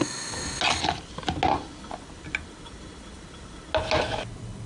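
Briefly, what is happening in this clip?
Scattered light clinks and knocks of dishes and utensils, seven or so, separated by quiet stretches over a faint steady hum.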